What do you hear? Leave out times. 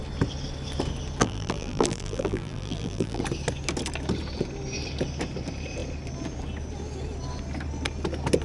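A steady low engine-like drone runs throughout.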